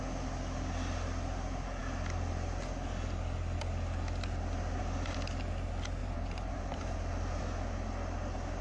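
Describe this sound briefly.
Canal barge's diesel engine running steadily as the barge moves slowly out of a lock.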